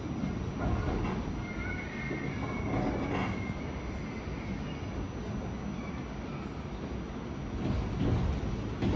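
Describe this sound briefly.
R46 subway car running on the track, heard from inside the car: a steady rumble with wheels knocking over rail joints now and then and squealing at times.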